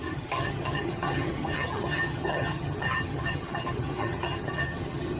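A spoon scraping and tapping against a pan as fried chutney is scooped out onto a plate: a string of short, irregular scrapes and clinks.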